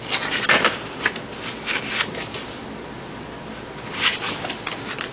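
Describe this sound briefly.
Stiff tarot cards being handled: a few brief rustles and taps.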